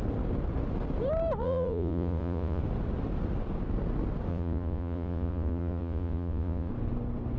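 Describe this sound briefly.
Benelli VLX 150 single-cylinder motorcycle being ridden at steady highway speed: a constant engine drone over steady wind and road noise.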